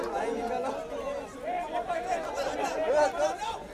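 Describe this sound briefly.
Crowd chatter: many overlapping voices of a pressing throng of press photographers and onlookers talking and calling out at once.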